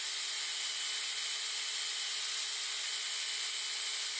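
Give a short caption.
Belt grinder running steadily: a constant high belt hiss over a steady motor hum, with no work pressed against the belt.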